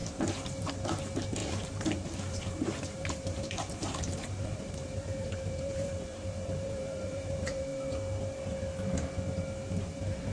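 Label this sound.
hand mixing food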